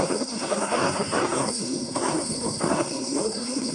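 Handheld gas torch burning, its flame giving a steady hiss with an uneven flutter as it plays on a copper disc being annealed; the torch is running low on fuel.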